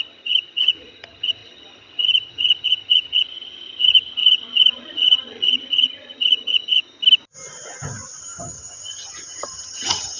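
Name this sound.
insect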